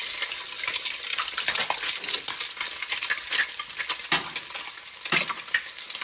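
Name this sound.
frying egg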